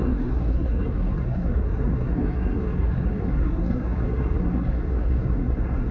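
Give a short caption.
Airbus A320 jet engines at takeoff thrust, heard from inside the cabin: a steady, loud low rumble with several high steady whine tones above it, carrying through the takeoff roll, rotation and initial climb.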